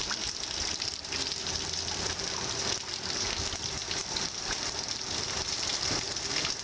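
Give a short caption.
Heavy rain falling steadily, pattering on puddles, plants and wet ground.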